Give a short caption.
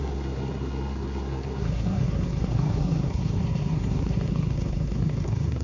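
BMW R80's air-cooled flat-twin boxer engine running steadily at idle after a cold start.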